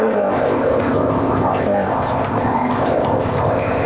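Crowd hubbub: many men talking and calling out over one another, with no single voice standing out.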